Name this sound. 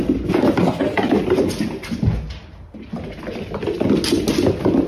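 cat paws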